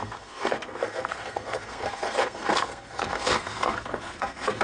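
A chipboard folio album and cardstock being handled on a cutting mat: scattered light taps and soft rustles of paper and plastic sleeves, a little busier near the end.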